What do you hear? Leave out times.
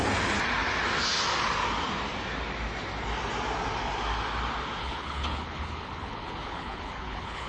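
City street traffic as trolleybuses, cars and a bus pass.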